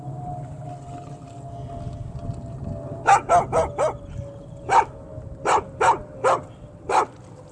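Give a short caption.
A dog barking in short single barks.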